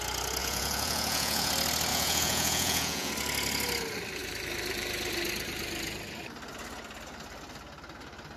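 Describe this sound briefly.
Diesel tractor engines running as tractors haul trailers loaded with sand through loose sand.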